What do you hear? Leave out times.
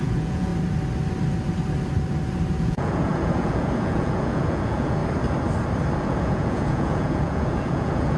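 Cabin noise of a Boeing 787-9 Dreamliner in flight: a steady, deep rumble of airflow and engines.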